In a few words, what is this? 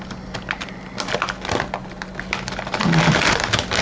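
plastic bag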